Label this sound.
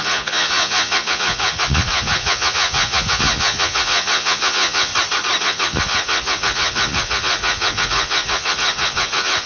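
starter motor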